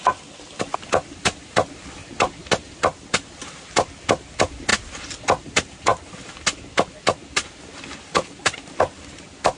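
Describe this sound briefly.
A cleaver chopping wild greens, leaves and stems, for pig feed.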